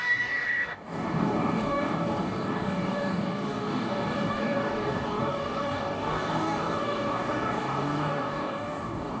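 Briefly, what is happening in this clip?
Several emergency vehicles' two-tone sirens sounding at once, each stepping back and forth between two pitches so that the tones overlap.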